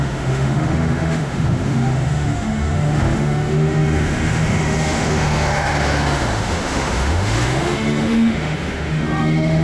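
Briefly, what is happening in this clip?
Speedboat's outboard motor running at speed over the rush of water and spray, its pitch falling and rising again several times.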